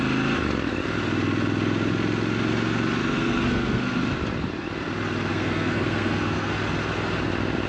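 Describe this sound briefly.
Triumph Scrambler 1200 XC's 1200 cc parallel-twin engine pulling away and accelerating through the gears.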